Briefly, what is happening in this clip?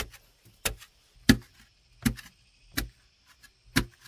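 Short-handled metal digging blade chopping into a hard clay bank, hollowing out a round hole.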